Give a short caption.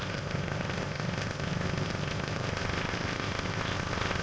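Go-kart engine heard from on board, running hard at lap pace.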